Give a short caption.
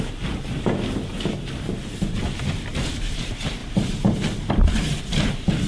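Paper posters being pressed and smoothed by hand onto billboard panels: rustling with irregular knocks.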